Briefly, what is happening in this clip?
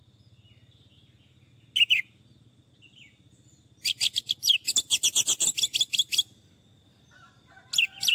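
Orange-headed thrush singing in separate phrases with pauses between them. Some phrases are long, rapid, chattering trills; others are short whistled notes that bend up and down in pitch.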